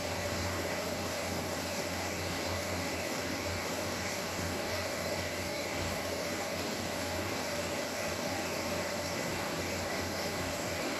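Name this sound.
diesel train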